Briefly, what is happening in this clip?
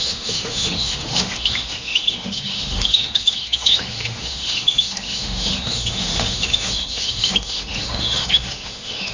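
Many small finches chirping continuously in quick, overlapping high notes, with scattered sharp clicks and knocks from the plastic nest being handled.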